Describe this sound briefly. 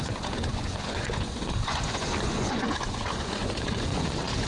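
Mountain bike descending a dirt forest trail at speed: wind buffeting the microphone over the rumble of tyres on dirt, with scattered clicks and knocks as the bike rattles over the rough ground.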